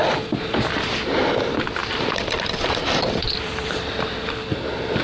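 Scuffs and light clicks of someone moving over stone, with a quick run of sharp ticks about two to three seconds in.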